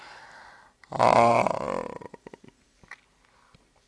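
A man breathes in, then lets out a loud, drawn-out voiced sigh about a second in, followed by a few faint mouth clicks.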